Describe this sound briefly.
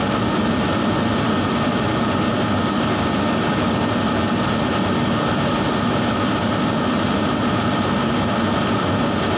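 Spray booth exhaust fan running with a steady, even drone and a few constant hum tones.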